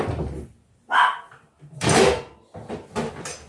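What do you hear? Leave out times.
Kitchen appliances and their crocheted covers being handled and set down on a countertop: about five separate knocks and clunks.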